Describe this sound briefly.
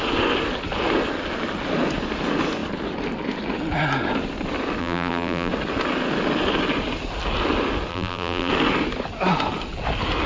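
Mountain bike being ridden along a trail: a steady rush of wind on the microphone and tyre noise over the dirt, with frequent knocks and rattles from the bike over bumps.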